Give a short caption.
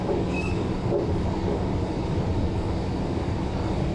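SMRT C151 metro train running at speed, heard from inside the car: a steady rumble of wheels on rail under a constant low hum, with a few light clicks from the track.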